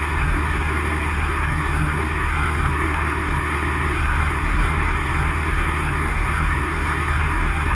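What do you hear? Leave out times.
Steady drone of a small light aircraft's piston engine and propeller, heard from inside the cockpit in flight.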